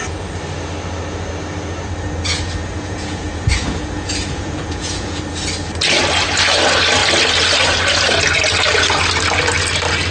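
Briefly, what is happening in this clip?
Liquid pouring into a large aluminium stockpot.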